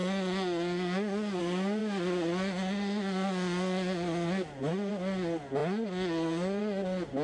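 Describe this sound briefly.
Yamaha YZ125 two-stroke single-cylinder engine ridden hard, heard close from the bike itself, its pitch rising and falling constantly with the throttle.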